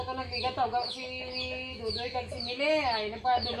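Chickens clucking, with many quick, high, falling peeps repeating throughout.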